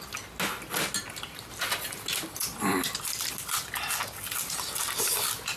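People eating: chewing and smacking with their mouths, broken by sharp clicks and crunches, the two loudest about half a second in.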